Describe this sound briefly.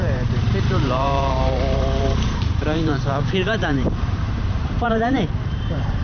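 A person talking and calling out over the steady low rumble of a motorcycle that is running with riders aboard.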